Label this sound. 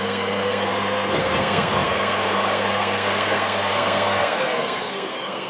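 vacuum cleaner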